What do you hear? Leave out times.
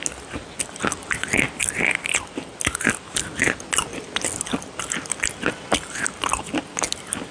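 Close-miked crunching and chewing of a bar of black slate pencil.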